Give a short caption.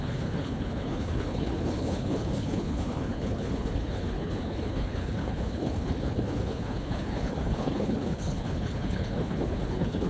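A long CN freight train's cars rolling steadily past: a continuous, even rumble of steel wheels on rail.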